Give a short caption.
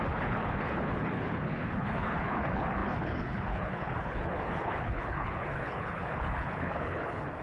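Airbus A330-200F freighter's Pratt & Whitney PW4000 turbofans spooling up to takeoff thrust.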